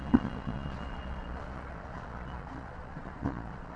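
Steady low rumble of outdoor background noise, with one sharp click about a third of a second in.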